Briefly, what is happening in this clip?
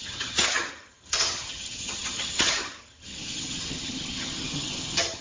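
Power ratchet run in many short bursts with a hiss, backing out the 10 mm bolts that hold the transmission's valve body.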